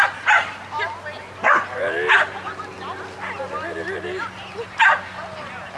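A dog barking in short, sharp barks, five in all: two quick ones at the start, two more a little over a second later, and a last one near the end.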